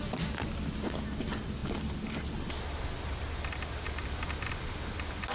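Hand-plucking of wet feathers from a scalded chicken: scattered small clicks and crackles as the feathers are pulled and handled, with a sharper click about half a second in and another near the end.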